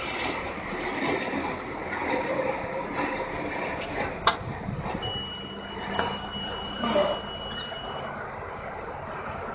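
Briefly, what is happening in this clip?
John Deere 6830 tractor and McHale Fusion 3 baler-wrapper at work, heard from a vehicle following close behind: a steady engine drone with scattered knocks and rattles.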